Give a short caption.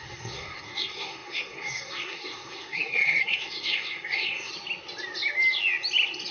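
European goldfinches twittering: a dense run of quick, high chirps and short gliding notes, over a faint steady hum.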